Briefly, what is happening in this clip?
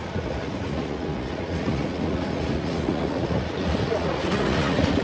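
Tourist train running along the track, its wheels rumbling and clicking over the rails.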